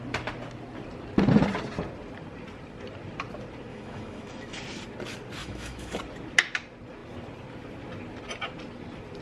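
Kitchen handling sounds: scattered small clicks and light knocks as a screw-top lid is twisted off a jar of nut butter. There is a brief louder rustle about a second in and a single sharper click about two-thirds of the way through.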